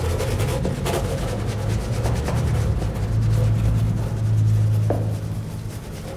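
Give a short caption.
Football boots being cleaned by hand: quick, soft rubbing and brushing strokes, with a low steady hum underneath.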